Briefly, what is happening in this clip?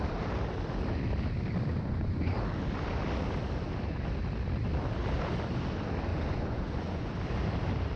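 Wind rushing and buffeting over the microphone of a skier heading downhill, mixed with the steady hiss of skis sliding on packed snow.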